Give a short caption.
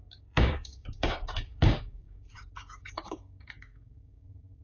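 Hands handling a MacBook Air and its cardboard packaging: scattered taps, clicks and rustles of fingers on the aluminium case and the box as the laptop is lifted out.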